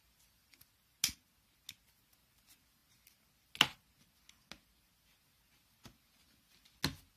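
A few sharp clicks and taps, the loudest a little over a second in, just under four seconds in and about seven seconds in: a plastic lighter and a hot glue gun handled at a craft table.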